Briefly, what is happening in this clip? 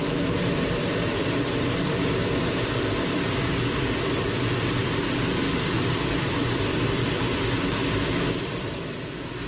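Canadair CT-133 Silver Star (T-33) jet in flight, its Rolls-Royce Nene turbojet and the airflow making a continuous loud drone with a steady high whine.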